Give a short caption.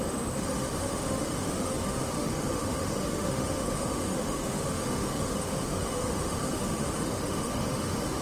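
Cessna 208 Grand Caravan's Pratt & Whitney PT6A turboprop engine and propeller heard from inside the cabin during the final approach: a loud, steady drone with a high, steady whine.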